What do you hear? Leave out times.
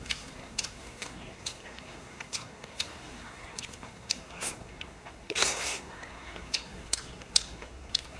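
Close-up biting and chewing of deep-fried tofu pouches.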